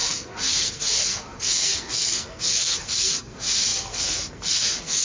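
Deck brush scrubbing a wet tiled floor in steady back-and-forth strokes, about two a second.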